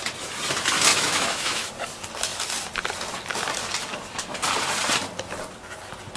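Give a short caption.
Small rubber grooming brush rubbing through a cat's short black fur in a series of uneven brushing strokes, a soft swishing rustle.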